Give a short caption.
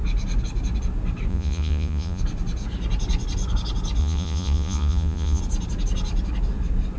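A stylus scratching and tapping on a pen tablet or touchscreen in irregular short strokes while writing and erasing, faint, over a steady low hum.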